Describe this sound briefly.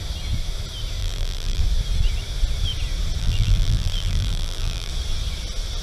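Outdoor insect chorus.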